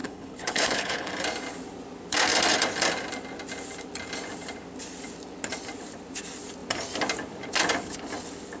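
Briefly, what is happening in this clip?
Spatula stirring and scraping granulated sugar and butter around a nonstick pan.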